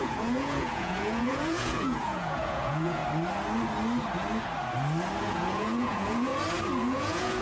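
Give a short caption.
The swapped 1.5JZ turbocharged straight-six in a Nissan S14, heard from inside the car while drifting.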